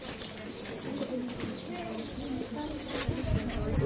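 Pigeons cooing, low and soft, over the faint chatter of a group of people.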